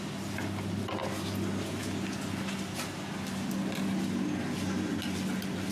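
Chopped aromatics being gathered by hand on a wooden chopping block and scraped off a knife blade into a granite mortar: a few light knocks and clicks, the sharpest just under a second in, over a steady low hum.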